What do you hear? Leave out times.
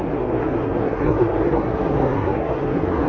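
Steady rush of wind and road noise from a vehicle moving along a dirt road, without letting up.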